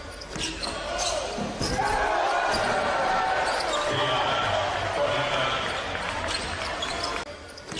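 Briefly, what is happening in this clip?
Live basketball game sound in a large, echoing arena hall: a ball bouncing on the hardwood court and sharp knocks of play, under loud voices.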